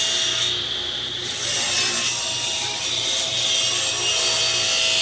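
Table saw running and cutting through a wooden workpiece: a steady sawing hiss over a constant motor hum.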